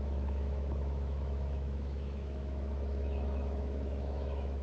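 Steady, distant engine drone, a low hum with a held pitch that does not rise or fall.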